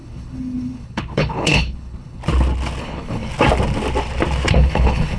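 A few light clicks and knocks, then plastic packaging crinkling and rustling from about halfway through as a hand rummages among the wrapped parts in a cardboard box.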